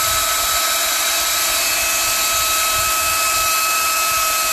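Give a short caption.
Makita 40V cordless chainsaw cutting into a larch log in three runs.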